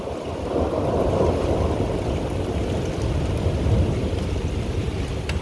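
Wind of an arriving thunderstorm gusting steadily, rumbling low on the microphone, a little stronger about half a second in.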